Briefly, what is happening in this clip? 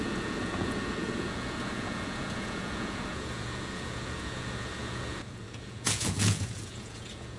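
Metal kitchen clatter: a mesh strainer and large steel bowls knocking and scraping while braised pig's trotters are handled.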